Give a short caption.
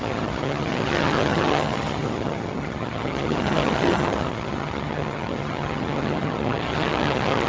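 Baltic Sea surf: waves breaking and washing onto a sandy beach one after another.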